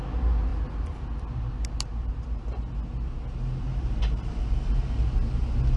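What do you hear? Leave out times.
Steady low engine and road rumble of a car driving slowly, heard from inside the car through a dash camera, with a few faint clicks.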